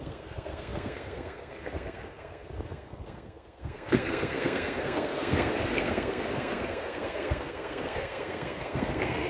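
Small waves breaking and washing up a sandy shore, with wind buffeting the microphone. The surf grows louder about four seconds in.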